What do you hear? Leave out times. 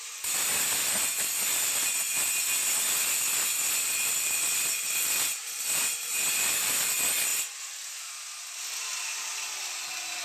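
Angle grinder with a diamond blade grinding into marble.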